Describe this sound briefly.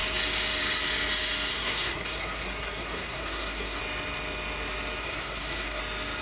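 Lathe running steadily while a hand-held drill bit scrapes inside the mouthpiece bore of a spinning acrylic duck call, opening it up: a steady high hiss of cutting over the motor's hum.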